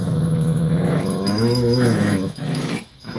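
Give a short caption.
Small dogs growling while playing tug of war over a toy, a playful tugging growl and not a fight.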